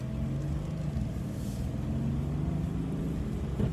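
Mercedes-AMG GT S's twin-turbo V8 heard from inside the cabin while driving, a steady low drone whose pitch rises a little about half a second in and then eases off.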